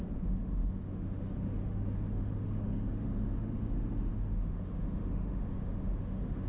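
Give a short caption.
Steady road noise of a car driving, heard from inside the cabin: a low engine and drivetrain drone with tyre noise on wet pavement.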